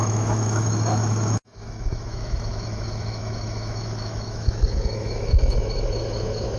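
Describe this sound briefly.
Crickets chirping in a steady, fast-pulsed high trill over a steady low hum.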